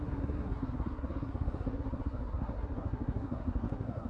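Kawasaki KLR650's single-cylinder engine running under the rider on the road, a steady, evenly pulsing engine note whose pulses grow more distinct near the end.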